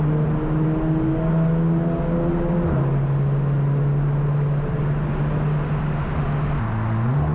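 Volkswagen Golf 6 GTI's turbocharged four-cylinder engine and titanium exhaust running steadily while driving, heard through open windows in a road tunnel. The engine note drops to a lower pitch about two and a half seconds in, then dips again near the end and climbs straight back up.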